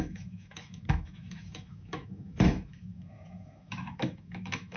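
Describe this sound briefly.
Irregular clicks, taps and knocks of objects being handled, over a steady low hum.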